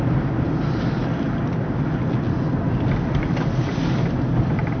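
Steady low rumble of engine and tyres heard from inside a moving vehicle's cabin.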